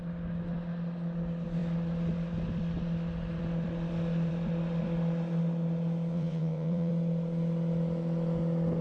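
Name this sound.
outboard motor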